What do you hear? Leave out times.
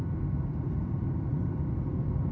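Steady in-cabin noise of a Boeing 737 MAX 8 in flight: CFM LEAP-1B engine and airflow noise, mostly a low rumble, with a few faint steady tones above it.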